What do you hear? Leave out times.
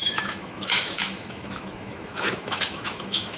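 Small tin of chili sauce being scraped out with chopsticks: scattered light clicks and clinks of chopsticks on the metal tin and the dishes.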